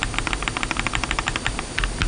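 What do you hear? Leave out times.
Typing on a Keychron Q9 Plus 40% mechanical keyboard with Keychron K Pro Red linear switches and Keychron keycaps. Keystrokes come in quick runs of clicks.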